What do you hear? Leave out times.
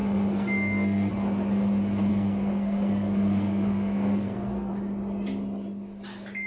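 Samsung front-loading washing machine on its wash cycle: the motor hums steadily as the drum turns the wet, sudsy laundry through the water.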